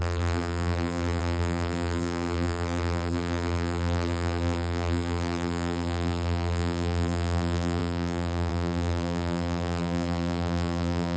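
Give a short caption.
The Beas river in flood, a fast, muddy torrent, rushing steadily and loudly, heaviest in the low range.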